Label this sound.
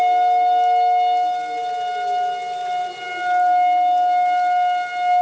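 siren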